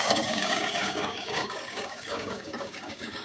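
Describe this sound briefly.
Hand-cranked groundnut sheller in operation: groundnuts being cracked between the rotating blades and the sieve, a dense, continuous rattling and crackling of pods and shells.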